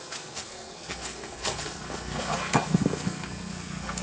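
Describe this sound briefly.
Hand tools working loose dirt: a hoe scraping and chopping into the soil and earth tipped out of a bucket, with scattered sharp knocks of the blade over a steady hiss.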